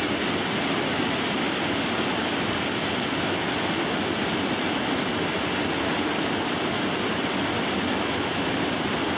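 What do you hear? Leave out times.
Water rushing over rocks in a stream below a waterfall, a steady even rush.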